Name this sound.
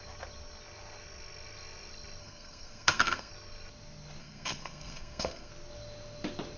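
footsteps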